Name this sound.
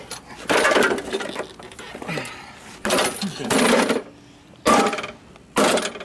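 lawn mower starter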